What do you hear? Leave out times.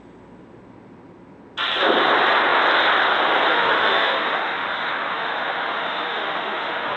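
Steady rushing hiss of the Starship Super Heavy booster venting propellant vapor after its static fire.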